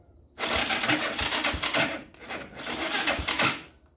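Bashan 200cc ATV engine being cranked on the electric starter for about three seconds, in two goes, without firing. The owner puts the failed start down to a bad spark plug cap.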